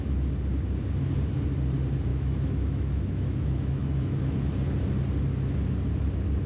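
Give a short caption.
A ferry's engines running steadily at cruising speed, a deep even drone, with the rushing wash of the propeller wake churning behind the stern.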